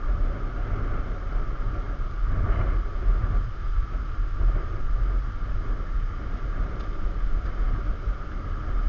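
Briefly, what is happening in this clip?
Wind buffeting a bike-mounted GoPro's microphone while cycling, over the low rumble of tyres rolling on a brick-paved path, with a steady mid-pitched hum underneath.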